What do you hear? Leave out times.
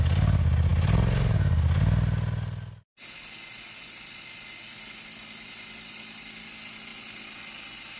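Polaris RZR XP Turbo side-by-side engine running under load as it crawls over a rock ledge, its pitch rising and falling with the throttle.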